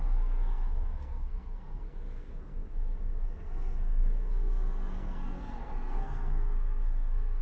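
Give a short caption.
Car engine and road rumble heard from inside the cabin as the car pulls out of a parking space and drives off.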